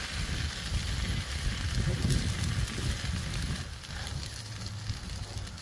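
Butter, oil and cheese sizzling on a hot Blackstone flat-top griddle while a folded tortilla is pressed down with a metal spatula, over a louder, uneven low rumble.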